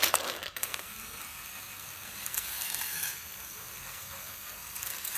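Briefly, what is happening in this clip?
Electric motors and plastic gears of a motorized Lego Technic truck whining, the pitch rising and falling as it drives.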